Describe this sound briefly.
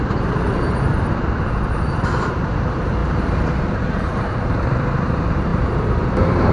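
Riding noise from a motorcycle in city traffic.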